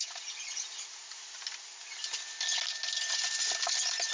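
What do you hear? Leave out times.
Hands handling a paper template and vinyl floor planks: paper rustling and the planks tapping and clicking as they are set down, a string of light, irregular clicks and taps.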